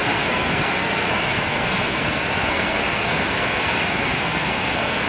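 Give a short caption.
Niagara Falls' water pouring down: a steady, even rushing noise that holds the same level throughout.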